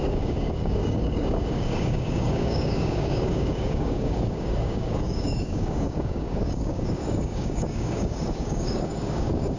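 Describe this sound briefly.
Tokyo Metro 1000 series subway train pulling into the platform and slowing, its running gear rumbling loudly.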